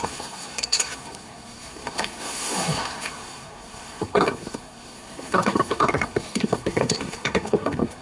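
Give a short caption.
Metal parts of a Toyota AE86 differential (ring gear, carrier and housing) clinking and clanking as they are handled and put together by hand. Irregular knocks throughout.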